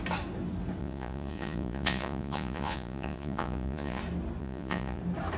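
A steel spoon stirring swollen vermicelli in a metal saucepan, clinking and scraping against the pan's sides and bottom in a string of irregular knocks.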